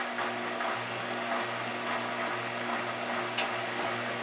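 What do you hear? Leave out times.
Miele Touchtronic W3033 front-loading washer tumbling a delicate load in water: a steady motor hum with sloshing.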